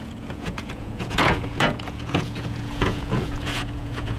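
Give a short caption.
Soffit panels being pushed and pried at by hand and with a metal hook tool: irregular clicks, knocks and light metallic rattles of the panels and trim.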